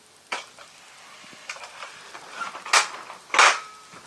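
Spring-powered airsoft FAMAS rifle clicking as it is handled and readied to fire: a few sharp plastic clicks, a faint one near the start and two loud ones close together about three seconds in.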